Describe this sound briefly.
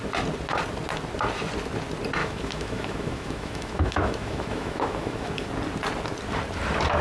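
Wood fire crackling in an open stove firebox: irregular sharp pops and snaps.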